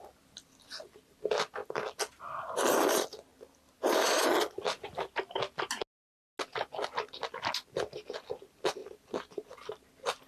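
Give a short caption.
Close-miked chewing of mulhoe, crunchy shredded vegetables and raw fish, a dense crackle of wet bites. Several louder slurps of the cold broth and noodles come through.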